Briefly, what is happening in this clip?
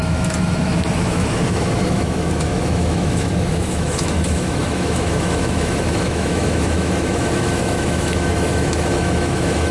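Cessna C-208 Caravan's single Pratt & Whitney PT6A turboprop engine and propeller running at low taxi power, heard from inside the cabin as a loud steady drone with a faint higher whine over it.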